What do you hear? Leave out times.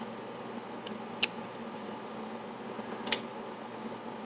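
Small metal lock parts clicking and scraping against each other as a cylindrical lever-lock chassis is fitted back together by hand with a flathead screwdriver: a few sharp, separate clicks.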